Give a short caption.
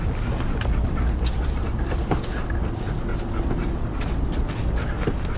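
A dog digging a hole in dry dirt: irregular scratching and scraping of claws in the soil, with loose earth scattering.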